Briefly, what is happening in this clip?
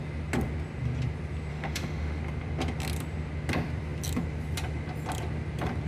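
Irregular metallic clicks and taps of a socket wrench working the side-mirror mounting nuts inside a car door.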